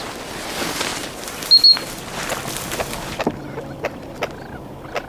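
Footsteps rustling through tall dry grass and brush, with one short, loud, high whistle a little under two seconds in. The rustling stops suddenly about three and a half seconds in, leaving a quiet background with a few faint clicks.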